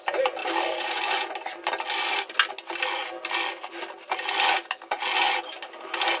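Domestic sewing machine stitching a neck piece onto a kurti, running in short bursts with brief pauses as the fabric is turned along the curve, the cloth rubbing on the table.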